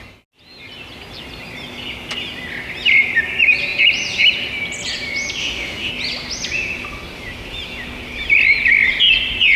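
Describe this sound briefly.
Birds chirping and twittering in repeated bursts of quick, high calls over a faint steady hum.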